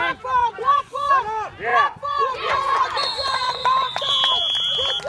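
Sideline spectators shouting and cheering in quick repeated yells as a player runs for a touchdown. About three seconds in, a referee's whistle is blown in a long steady blast for about two seconds.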